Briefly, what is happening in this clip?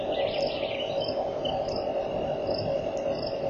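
Steady chorus of insects.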